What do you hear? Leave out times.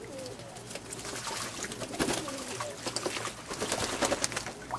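Old German Owl pigeons cooing while bathing in a shallow tub of water, with repeated bursts of wings flapping and splashing in the water.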